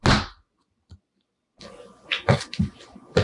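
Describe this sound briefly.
Bread dough being slapped and kneaded by hand on a countertop.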